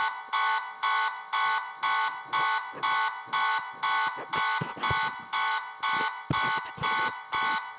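Fan-made emergency alert system (EAS) alarm: a loud repeating beep, about two pulses a second, each pulse a chord of several steady tones. It cuts off near the end, followed by a few short clicks.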